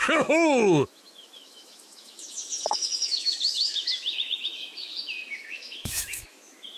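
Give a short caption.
Cattle mooing.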